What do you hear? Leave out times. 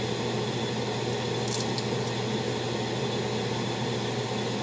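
Steady machine hum with a low drone, like a kitchen appliance or fan running.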